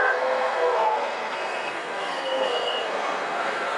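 Indoor play-area babble: overlapping children's and adults' voices with no clear words, with a child's high squeal sliding down in pitch right at the start.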